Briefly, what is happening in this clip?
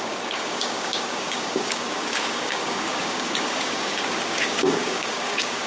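Wire Fox Terrier puppy lapping and chewing soft food from a hand: small wet smacks and clicks.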